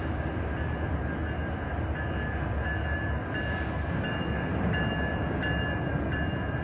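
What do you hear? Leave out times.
Diesel locomotives running in a rail yard: a steady low rumble with a thin steady whine over it. Several brief sharp sounds break through now and then.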